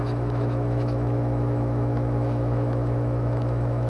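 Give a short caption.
Steady low hum of room tone with a few faint clicks.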